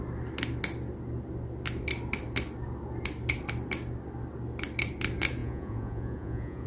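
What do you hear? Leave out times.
Many sharp, irregular clicks and ticks, some in quick clusters, as a polycarbonate lightsaber blade and its aluminium hilt are handled and fitted together by gloved hands and the hilt is set on its acrylic stand. A faint steady low hum runs underneath.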